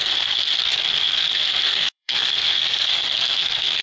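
Heavy rain on the windshield and roof of a moving truck, with road and engine noise, heard from inside the cab as a loud, steady hiss. It drops out for a moment about two seconds in and cuts off abruptly at the end.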